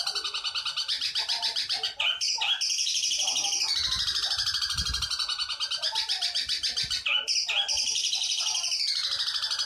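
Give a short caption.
Eurasian tree sparrow giving a long, fast chattering call.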